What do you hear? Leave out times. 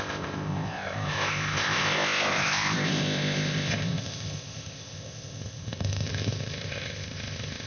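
KTM 450 SX quad's single-cylinder four-stroke engine revving hard and letting off again and again as it is ridden around a motocross track.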